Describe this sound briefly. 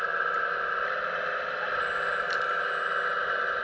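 Hydraulic pump of a 1:15 scale RC Hitachi ZX135US excavator whining steadily as the arm and bucket work.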